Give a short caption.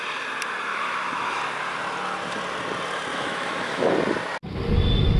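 Train running, a steady rushing noise with a faint low hum.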